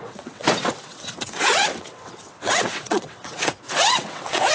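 Zipper of a large fabric equipment bag being pulled open in several short rasping strokes.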